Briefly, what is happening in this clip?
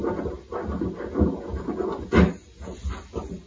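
Small clicks, taps and scrapes of hands handling a rebuilt aluminium fuel pump housing and its screws on a wooden workbench.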